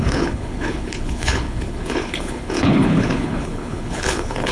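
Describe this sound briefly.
Close-up crunching and chewing of hard cornstarch chunks: an irregular run of crisp crackles, broken by several sharper, louder bites.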